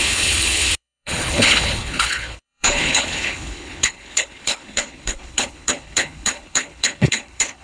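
Workshop noise cut off twice by short silences, then a steady run of sharp metallic taps, about four a second, each ringing briefly.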